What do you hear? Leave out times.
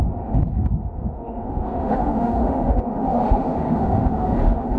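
Swimming-pool sound recorded underwater: a muffled churning rumble of moving water from a swimmer's stroke and kick, over a steady droning hum.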